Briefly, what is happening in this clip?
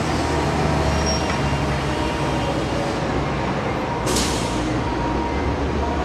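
Dense city street traffic: a continuous wash of passing vehicles.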